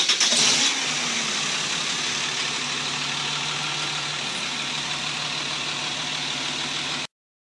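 Step-van food truck's engine cranking rapidly for about a second, catching with a brief rev that falls away, then settling into a steady idle. The sound cuts off suddenly near the end.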